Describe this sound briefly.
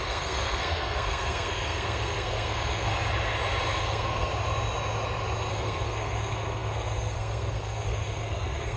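A Boeing 747-400ER's four jet engines running as the airliner taxis past, a steady rumble with a low hum.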